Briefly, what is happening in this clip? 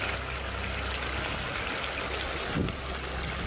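Chicken in sauce sizzling in a wide iron pan over a wood fire: a steady frying hiss that changes abruptly several times, with scattered clatter from a spatula.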